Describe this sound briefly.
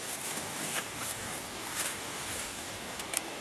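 Footsteps through grass and leaf litter, with scattered faint rustles and small clicks over a quiet outdoor background.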